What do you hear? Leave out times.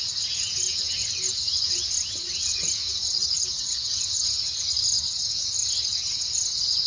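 Dense, steady insect chorus, a high pulsing trill, with faint scattered bird chirps and short runs of a low repeated call.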